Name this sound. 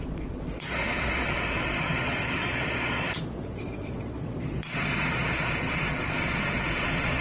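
torch lighter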